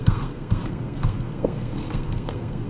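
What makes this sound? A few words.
room tone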